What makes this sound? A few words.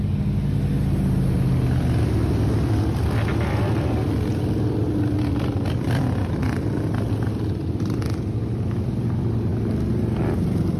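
motorcycles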